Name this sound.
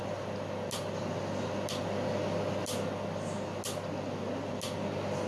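laser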